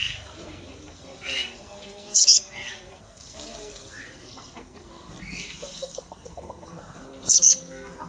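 Sogon sunbird calling: short, thin high chirps and two loud, sharp, very high twittering bursts about five seconds apart.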